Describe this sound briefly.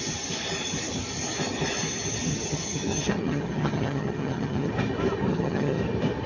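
Passenger train running at speed, with steady rumble and rail clatter from the carriage.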